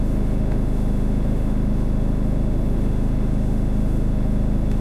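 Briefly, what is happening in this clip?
The 1.4-litre Duratorq TDCi (DV4) four-cylinder diesel of a Ford Fiesta MK7 idling steadily at about 850 rpm, heard from inside the cabin. A few faint clicks sound over it.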